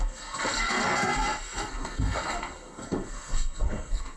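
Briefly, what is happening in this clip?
Steel jack post (push jack) clanking and knocking as it is handled and stood upright.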